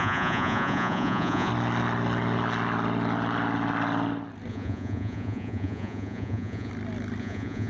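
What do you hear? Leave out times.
P-51 Mustang's Merlin V-12 engine idling steadily as it taxis.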